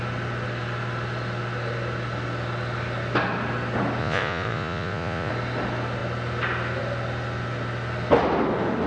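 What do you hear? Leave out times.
Monarch 36NN heavy engine lathe running with its chuck turning at a slow 37 RPM: a steady low hum from the gear drive, with a few sharp knocks.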